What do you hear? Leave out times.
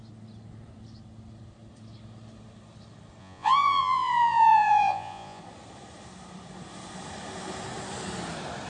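A single short siren whoop from an emergency vehicle.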